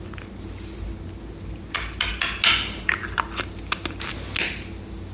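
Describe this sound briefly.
Small hard plastic case being twisted and pried open by hand: a couple of light plastic clicks.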